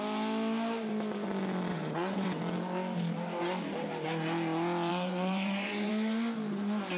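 Racing car engine at high revs on a hillclimb, its pitch climbing and dropping several times as it accelerates, shifts and lifts for bends.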